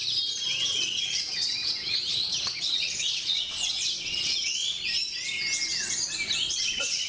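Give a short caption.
Caged Oriental magpie-robins (kacer) singing all at once: a dense, unbroken stream of rapid high chirps and quick rising and falling whistles.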